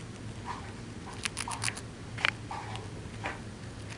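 White dwarf hamster nibbling and chewing food: small irregular crunches and clicks, the sharpest about two and a half seconds in, over a faint steady low hum.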